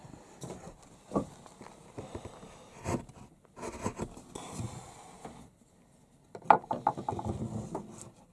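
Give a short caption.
Hand woodcarving chisel paring into a wooden workpiece: a run of irregular scraping cuts lifting curled shavings.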